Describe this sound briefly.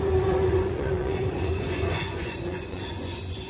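Norfolk Southern train rolling past with its steel wheels squealing on the rails.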